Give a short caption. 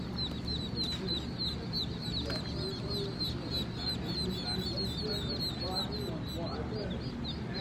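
A crowd of newly hatched Blue Swedish ducklings peeping nonstop, many rapid high peeps overlapping, over a steady low hum.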